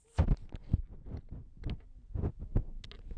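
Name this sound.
thumping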